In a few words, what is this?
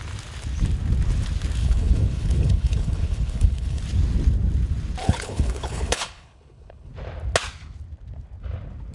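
dog whistle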